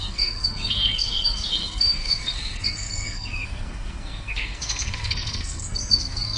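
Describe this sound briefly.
Songbirds singing in chorus, with many short high chirps, whistles and a fast trill, over a steady low hum.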